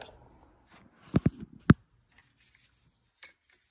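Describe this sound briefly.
Hot water poured from a stainless electric kettle into a ceramic mug.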